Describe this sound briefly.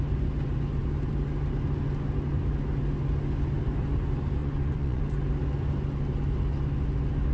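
Steady drive noise inside a moving car's cabin: engine and tyres running on a wet road, with a constant low hum and no change in pace.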